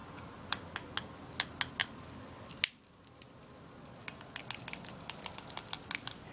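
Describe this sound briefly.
Hands rummaging through a plastic makeup bag: crinkling of the bag with many irregular sharp clicks and taps of makeup items such as compacts, brushes and pencils knocking together.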